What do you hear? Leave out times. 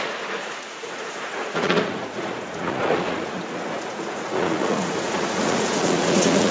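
Heavy rain pouring down in a thunderstorm, with thunder.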